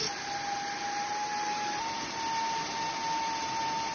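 Electric ducted fan with a six-blade Gemfan rotor running on a thrust test stand: a steady high whine that steps up in pitch about two seconds in as the throttle goes to maximum, then winds down near the end.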